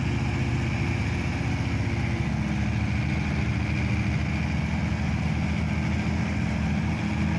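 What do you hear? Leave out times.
John Deere 6140R tractor's diesel engine running steadily.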